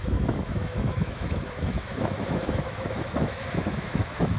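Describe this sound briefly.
RAM pickup truck engine working hard as the truck drives through deep mud, with tyres churning the muck. Wind buffeting the microphone adds a heavy low rumble throughout.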